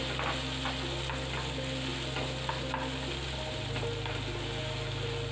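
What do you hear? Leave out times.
Freshly added chopped onions sizzling in hot mustard oil in a nonstick pan, stirred with a wooden spatula that scrapes and taps against the pan every so often.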